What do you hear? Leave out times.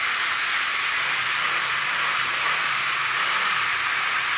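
Heavy diesel trucks running at a construction site, concrete mixer trucks and a concrete pump truck, as a steady hissing mechanical noise.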